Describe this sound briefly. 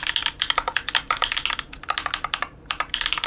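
Touch-typing on a custom Alice-layout mechanical keyboard (BMEK Alice x HHKB) with lubed Holy Panda tactile switches on an aluminium plate and GMK ABS keycaps.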